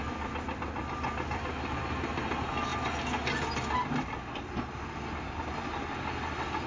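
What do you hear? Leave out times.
Heavy diesel earthmoving machinery, a crawler bulldozer and dump trucks, running steadily under load.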